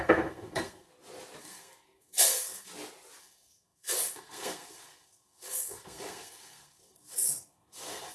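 Dry rice being scooped and poured into a rice cooker pot: a string of about eight short hissing pours of grain, each under a second, with brief pauses between.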